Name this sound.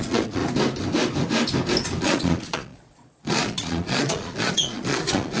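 hand saw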